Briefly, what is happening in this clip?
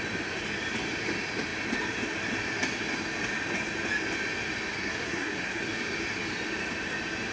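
BNSF coal train's freight cars rolling past close by: a steady rumble and rattle of steel wheels on rail.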